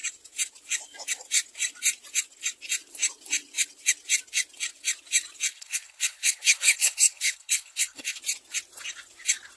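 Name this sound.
animal call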